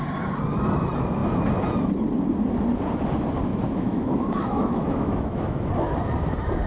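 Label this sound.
roller coaster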